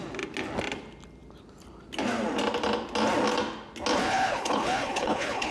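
JD2 Model 32 tube bender's powered hydraulic drive running under load as it bends steel tubing toward 53 degrees. It runs for a couple of seconds, pauses briefly, then starts again with a rhythmically wavering pitch, with some knocks from the camera being handled at the start.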